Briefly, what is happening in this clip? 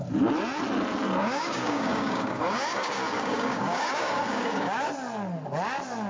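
Supercar engine revved again and again in quick blips, its pitch rising and falling over and over.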